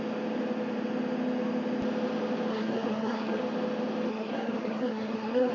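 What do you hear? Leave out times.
RAF Voyager tanker aircraft noise in three stretches: a steady hum with a held whine as it sits on the ramp.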